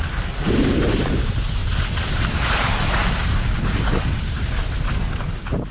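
Skis hissing and scraping through soft spring snow in surges with each turn, over a steady rumble of wind buffeting a moving microphone; it fades out near the end.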